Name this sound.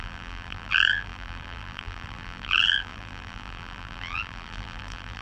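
myna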